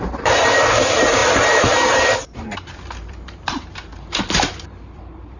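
Cordless stick vacuum, a Dyson V10, switched on for about two seconds and then off, giving a loud hiss with a thin high motor whine. This is followed by a few sharp knocks of handling.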